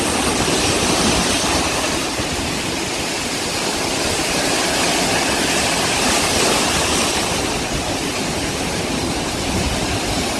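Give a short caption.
Ocean surf breaking steadily on the shore, with wind rumbling on the microphone.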